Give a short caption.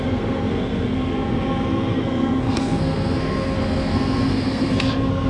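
Crane machinery running with a steady hum and several held tones while it lowers a clamshell grab into a grain hold.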